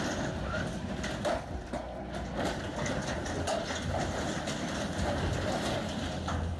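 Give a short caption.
A heavy vehicle's engine running steadily.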